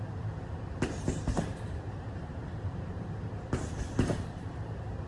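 Boxing gloves punching a round leather Morgan hanging bag in short combinations: three quick blows about half a second in, then two more a little before halfway, over a steady low rumble.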